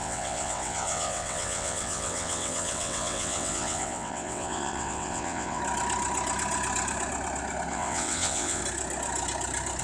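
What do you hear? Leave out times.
Crawler bulldozer's diesel engine running under load as its blade pushes wet earth.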